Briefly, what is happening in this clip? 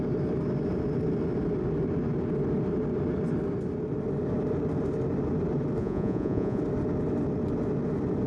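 Steady cabin roar of a Bombardier CS100 (Airbus A220-100) in flight, heard inside the cabin over the wing: its Pratt & Whitney PW1500G geared turbofans and the rush of air along the fuselage, with a steady hum running through it.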